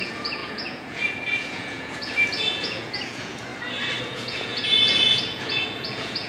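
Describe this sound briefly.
Birds chirping.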